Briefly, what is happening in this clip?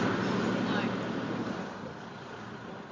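A boat's engine running with a steady low hum while the boat motors.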